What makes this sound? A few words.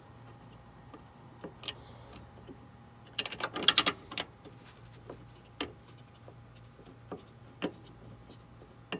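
hand tools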